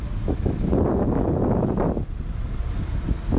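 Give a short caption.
Heavy diesel rumble of the Komatsu PC220 LC excavator working beside an International single-axle dump truck, with repeated clattering bangs as broken sidewalk concrete is loaded into the truck's steel dump box.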